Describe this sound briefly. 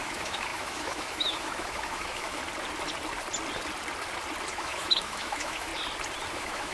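A stream trickling steadily, with brief high ticks of water here and there.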